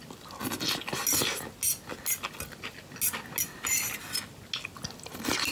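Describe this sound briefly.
Metal fork clinking and scraping against a ceramic bowl as the last bits of salad are picked out of the dressing. The clicks come in short, irregular clusters throughout.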